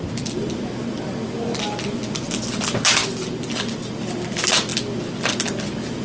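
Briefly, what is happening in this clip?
A snack wrapper crinkling and tearing as it is opened by hand, in short irregular crackles.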